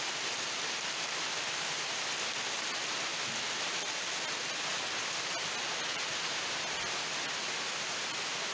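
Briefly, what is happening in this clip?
Heavy rain falling steadily, an even unbroken hiss, with water pouring off the edge of a roof.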